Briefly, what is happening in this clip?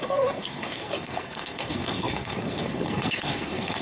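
Clicks and knocks of food being cut with a knife over metal bowls.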